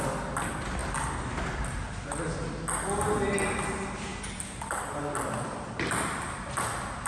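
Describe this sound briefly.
Table tennis ball clicking off paddles and bouncing on the table in repeated sharp ticks during rallies, with voices in the background.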